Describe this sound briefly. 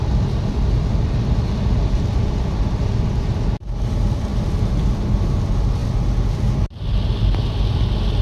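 Steady road noise inside a car driving in heavy rain: a low rumble of tyres on the wet road with rain and spray hiss.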